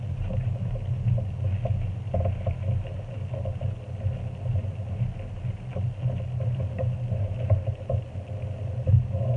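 Wooden spatula stirring chicken and vegetables in a simmering stew in a nonstick pan, making scattered soft scrapes and clicks, over a steady low hum.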